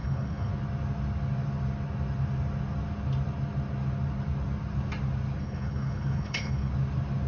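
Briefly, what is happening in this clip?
Steady low mechanical hum with a fainter higher tone held above it, like an appliance or fan motor running.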